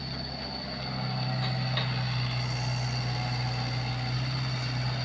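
Komatsu PC75UU mini excavator's diesel engine running steadily under working load as it moves soil. The engine picks up about a second in, with a thin high whine over it.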